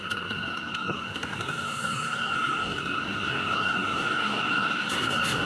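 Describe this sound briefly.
Bombardier R179 subway train approaching along the platform, its running noise growing louder under a steady high-pitched whine.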